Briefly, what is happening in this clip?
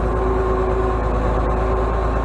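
Diesel engine of an Atlas 1602 wheeled excavator running steadily.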